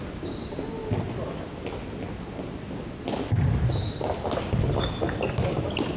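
Futsal being played on an indoor court: short high squeaks of players' shoes on the floor, a loud thud of the ball being struck about three and a half seconds in, then a quick run of footsteps and ball touches.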